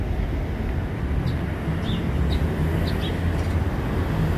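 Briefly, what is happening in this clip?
City street traffic.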